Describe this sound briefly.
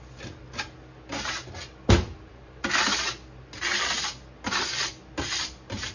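Putty-knife scraper striking off excess casting sand across the top of a metal casting flask: a series of rasping scrapes of blade on sand and flask rim, broken by a few sharp metallic knocks.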